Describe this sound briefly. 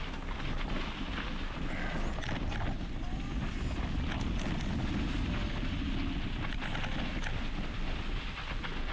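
A mountain bike riding over a gravel singletrack, heard from a camera on the bike or rider. Wind buffets the microphone, the tyres crunch over the gravel, and the bike rattles and clicks over the bumps.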